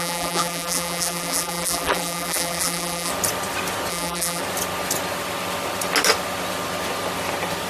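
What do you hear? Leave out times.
Kitchen scissors snipping slices of bread into a ceramic baking dish: a string of irregular sharp clicks, a few of them louder snaps.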